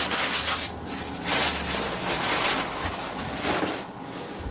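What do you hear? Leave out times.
Thin paper packing wrap rustling and crinkling as hands pull it away from the plants in a cardboard box.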